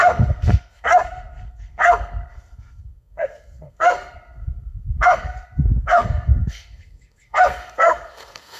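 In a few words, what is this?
dog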